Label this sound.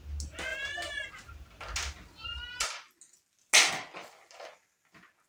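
cat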